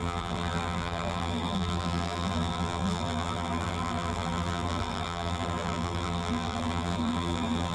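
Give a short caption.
Optical lens edger running steadily, its grinding wheel cutting the bevel onto the edge of a finished bifocal lens. A steady low hum, with a tone that wavers up and down in pitch as the lens turns against the wheel.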